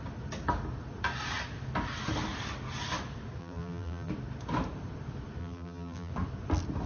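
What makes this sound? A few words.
bakery oven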